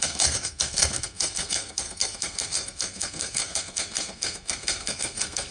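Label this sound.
typewriter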